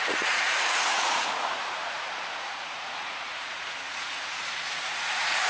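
Cars passing on a wet, slushy road: a tyre hiss on the wet surface, swelling as one car goes by about half a second in and another near the end.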